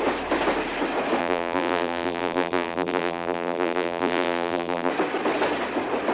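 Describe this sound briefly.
Loud, continuous mechanical clatter, steady throughout.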